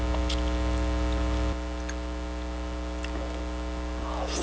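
Steady electrical mains hum, the loudest sound, which drops in level a little under two seconds in. Over it are a few faint clicks and smacks of someone eating with their hands, and a short rustly mouth sound near the end.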